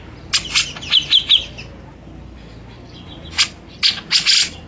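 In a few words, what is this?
bulbul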